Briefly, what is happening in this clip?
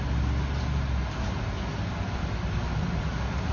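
Mercedes-Benz O405G articulated bus heard from inside the cabin.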